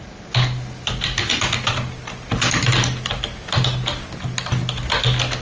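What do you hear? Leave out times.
Typing on a computer keyboard: bursts of quick keystrokes with short pauses between them.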